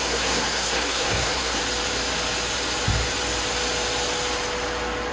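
Meat sizzling in an uncovered pot on an induction cooktop: a steady hiss that starts as the lid comes off and eases near the end, over a steady hum. A soft knock about three seconds in.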